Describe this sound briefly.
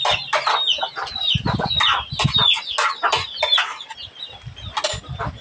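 Chickens clucking, with many high short chirps throughout.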